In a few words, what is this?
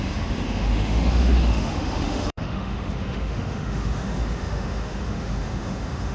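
siren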